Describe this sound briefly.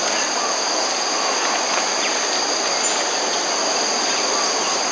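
A steady insect chorus of several high, unbroken tones over a constant background hiss, with a few short sharp chirps or clicks.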